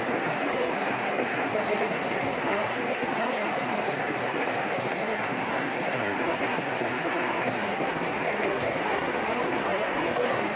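Shallow, rocky river rushing steadily over stones and small rapids.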